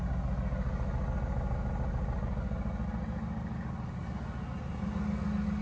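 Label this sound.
car engine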